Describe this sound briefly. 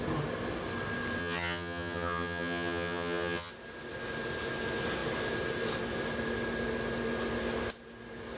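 Steady whirring hum of an inflatable lawn ornament's blower fan.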